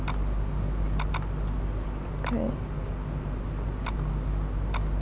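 Computer mouse clicks, six in all, including a quick double-click about a second in, over a steady low hum.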